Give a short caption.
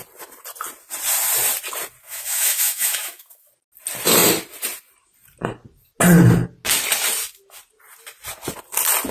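Close-up eating sounds: a person chewing and biting into a kebab sandwich and fries, with scattered wet mouth clicks and crunches.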